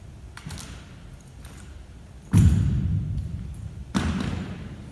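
A drill rifle dropped on a hardwood gym floor during exhibition rifle drill: a loud thud about two and a half seconds in and a second impact about a second and a half later, each ringing out in the big hall. A few light clicks come before.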